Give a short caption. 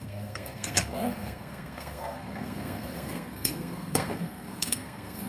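Irregular sharp metallic clicks and clinks of a wrench working the brass flare-nut joints on the copper refrigerant pipes of a split-type air-conditioner indoor unit.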